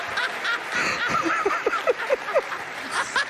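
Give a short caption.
Studio audience laughing heartily, many voices at once, with scattered clapping.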